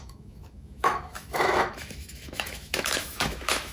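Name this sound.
coffee beans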